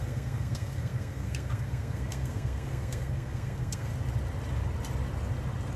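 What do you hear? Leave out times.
Glutinous rice hotteok frying in shallow oil on a flat griddle: a steady sizzle with scattered sharp clicks. Underneath runs a steady low rumble.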